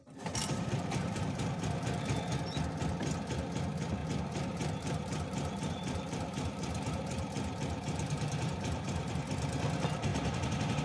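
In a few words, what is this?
boat engine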